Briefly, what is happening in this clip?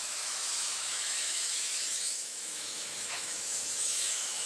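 A jet of water spraying onto the aluminium fins of a split-type air conditioner's indoor evaporator coil, a steady hiss with a few brief dips as the spray moves across the coil.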